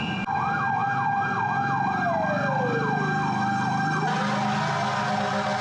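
Emergency vehicle siren, which is taken for a fire engine's, going in a fast yelp that sweeps up and down about three times a second, with a slower wail sliding down and back up beneath it. The yelp stops about three and a half seconds in, leaving a steadier siren tone over street traffic.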